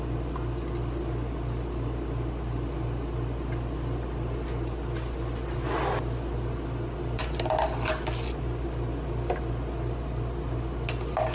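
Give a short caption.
Coffee and frothed milk poured into a porcelain cup.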